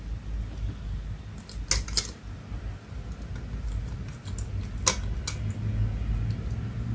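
Light plastic clicks and taps from fitting the trigger and gas lever back into the open plastic casing of a utility lighter; a few sharper clicks stand out about two and five seconds in.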